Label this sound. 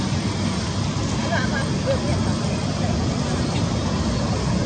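background noise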